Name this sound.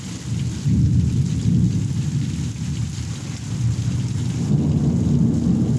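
rain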